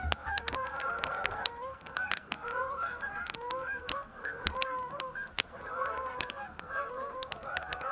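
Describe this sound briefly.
A large flock of geese calling, with many honks overlapping and frequent sharp clicks throughout.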